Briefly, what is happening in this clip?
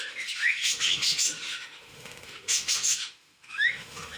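A flock of budgerigars in a wire cage chattering with rapid, continuous chirps, with a few short bursts of wing flapping.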